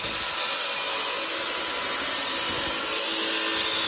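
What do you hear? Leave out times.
Abrasive chop saw grinding through a sheet-steel door-frame profile.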